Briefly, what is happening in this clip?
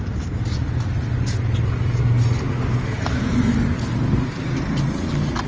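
A car's steady low rumble, with a few light clicks over it.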